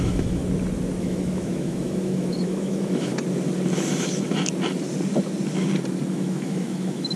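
Steady low hum of a small electric motor aboard a fishing boat, with a light hiss of wind and water and a few faint clicks.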